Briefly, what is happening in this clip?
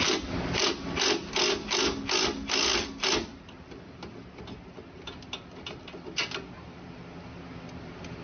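Ratchet wrench turning the threaded rods of two coil-spring compressors on a Jeep Cherokee's front coil spring, compressing the spring further for removal.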